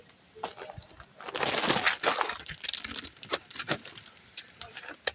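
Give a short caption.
Footsteps crunching and scuffing on rocky, gravelly ground.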